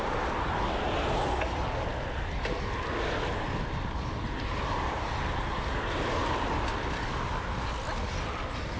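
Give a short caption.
City traffic heard from a moving bicycle: a steady rumble of cars and road noise, with wind rushing over the microphone from the ride.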